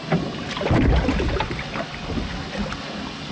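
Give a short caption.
Aluminum boat moving slowly through a shallow creek: a steady low noise.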